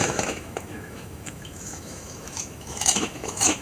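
Mostly near silence, then a few faint crunches from someone chewing kettle-cooked potato chips, about three seconds in.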